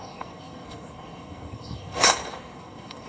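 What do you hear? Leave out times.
Golf driver striking a ball off a tee.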